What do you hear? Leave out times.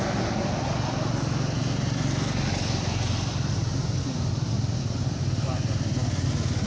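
Outdoor background noise.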